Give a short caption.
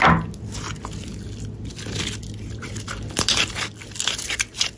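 Hands squeezing, stretching and pressing glossy slime: scattered sticky clicks and pops with quieter squishing between them.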